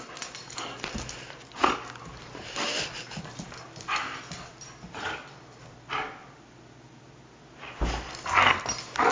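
A dog making short vocal sounds while playing with a toy, coming irregularly, with a quieter spell and then a louder flurry near the end.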